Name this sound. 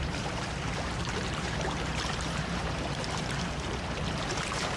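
river waves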